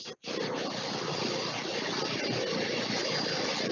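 Steady rushing noise from a faulty video-call audio connection, starting after a brief dropout about half a second in. It takes the place of the speech.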